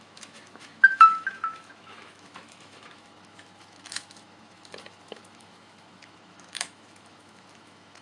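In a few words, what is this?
chip bag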